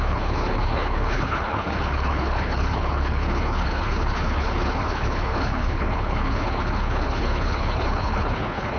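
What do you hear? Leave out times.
Heavy 45-ton SMV forklift running steadily, its engine and hydraulics working the rotating ingot clamp.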